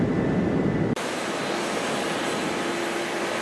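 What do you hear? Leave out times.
Steady deep cabin roar inside a Boeing P-8A Poseidon twin-jet in flight.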